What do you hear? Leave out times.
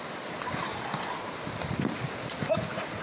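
A young dog and its handler moving about on grass: sparse short knocks and scuffs, with a faint voice now and then.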